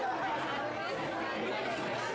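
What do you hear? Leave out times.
Crowd chatter: many people talking at once in a large room, a steady, loud babble of overlapping voices with no single voice standing out.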